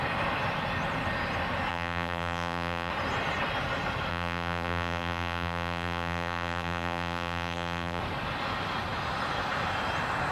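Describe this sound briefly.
Long train of empty double-stack container well cars rolling past.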